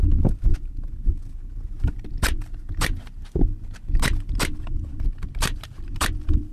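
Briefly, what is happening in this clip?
Hand work on a plywood box with small tools: a run of sharp clicks and knocks.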